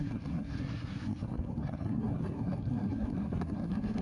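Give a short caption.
Wind buffeting a camera microphone.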